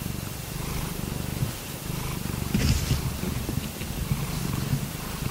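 Domestic cat purring softly, a low steady rumble, with one short sharper noise about three seconds in.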